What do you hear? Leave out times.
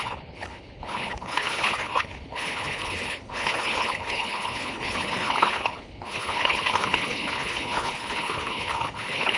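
Small electric motor and gearbox of a WPL C24-1 1/16-scale RC crawler truck whining as it drives.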